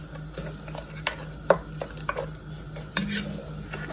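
Wooden spoon stirring wet pineapple-and-sugar filling in a heavy-bottomed enamelled pot, with scattered knocks and scrapes of the spoon against the pot. The sharpest knock comes a little under two seconds in. A steady low hum runs underneath.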